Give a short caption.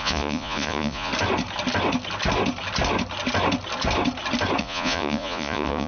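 Old Ruston stationary diesel engine running at a steady speed, giving an even, rhythmic beat over a constant low hum.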